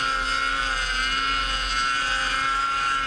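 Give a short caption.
Arctic Cat snowmobile engine running hard through deep powder, its revs rising and falling.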